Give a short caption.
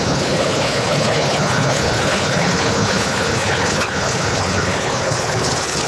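A John Deere 7530 tractor's six-cylinder diesel engine working under load as it pulls a Kuhn Speedliner 4000 seed drill.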